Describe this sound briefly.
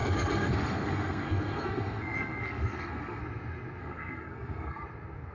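Jet engines of a departing Airbus A320 at climb power, fading steadily as the airliner climbs away, the higher-pitched part of the sound dying out first and leaving a low rumble.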